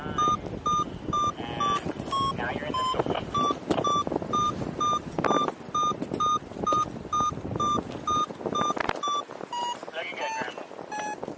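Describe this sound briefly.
Paragliding variometer beeping in a steady stream of short, evenly spaced tones, the sign of the glider climbing in lift.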